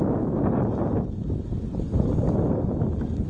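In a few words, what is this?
wind and water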